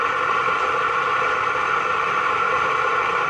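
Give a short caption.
Water from a mixer tap pouring steadily into a washbasin while hands rub in the stream, rinsing the bowl clean.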